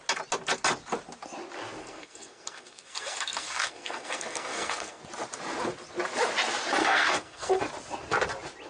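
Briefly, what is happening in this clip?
A fabric bag being rummaged through by hand: cloth rustling and small items clinking.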